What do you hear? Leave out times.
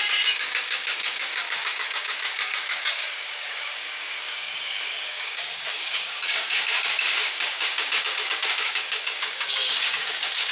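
Excavator-mounted hydraulic breaker hammering at the ground in a fast, steady run of sharp blows.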